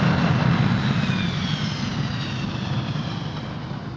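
A steady rushing noise like an aircraft passing, with faint high whines slowly falling in pitch, gradually dying away.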